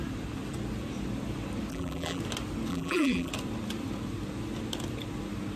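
Steady low room hum, with a couple of light clicks about two seconds in. About three seconds in comes the loudest sound: a short squeak that falls quickly in pitch.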